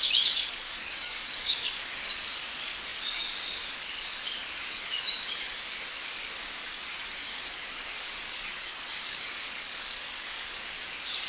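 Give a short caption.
Many small birds chirping and trilling, with short high calls following one another irregularly over a faint steady hiss.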